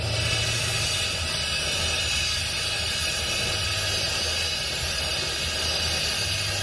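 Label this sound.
spray wand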